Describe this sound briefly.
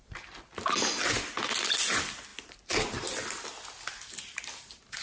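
Hands squeezing, stretching and folding a large mass of glossy slime mixed with foam beads: wet squelches and a rapid run of small clicks and pops in irregular bursts, with a few short pauses.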